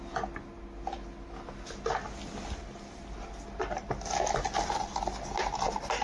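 Hard plastic toy parts clicking and knocking as a toy pickup truck's body is pressed down onto its chassis. A few separate clicks come first, then a quick run of clicks near the end.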